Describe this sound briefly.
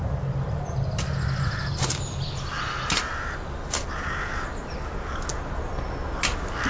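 Crows cawing several times, with a few sharp knocks among the calls.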